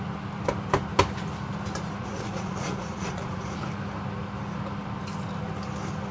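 Thick chocolate cake batter being stirred by hand in a stainless steel bowl, with three sharp clicks of the utensil against the bowl a little under a second in, the last the loudest. A steady low hum runs underneath.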